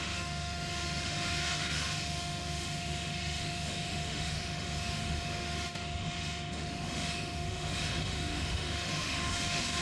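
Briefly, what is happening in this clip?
Electric SAB Goblin 630 RC helicopter flying: a steady whine of rotor blades and motor over a low throb.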